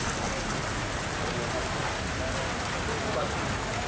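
A steady hiss of background noise with faint, distant voices in it.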